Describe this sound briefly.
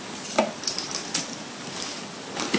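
Light plastic clicks and knocks of an African grey parrot handling a plastic ring-stacking toy.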